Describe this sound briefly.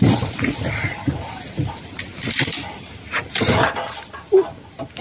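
A kitchen knife slicing through cooked rump steak on a wooden cutting board: irregular scrapes and knocks of the blade against the board.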